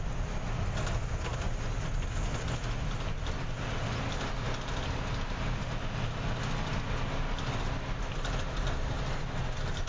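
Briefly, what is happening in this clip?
Steady low drone of an intercity bus's engine and tyre noise, heard from inside the passenger cabin while under way.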